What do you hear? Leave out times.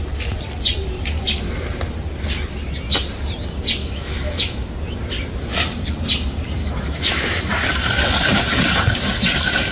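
Two feral cats fighting in dry straw.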